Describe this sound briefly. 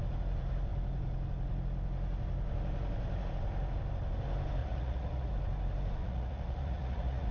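Car driving through town.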